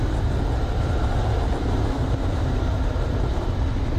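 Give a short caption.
Triumph Scrambler 1200XE's parallel-twin engine running under way, its pitch rising and falling a few times with the throttle, under heavy wind rumble on the GoPro's microphone.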